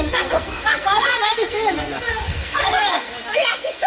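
Several women's voices talking and calling out over each other in a lively group.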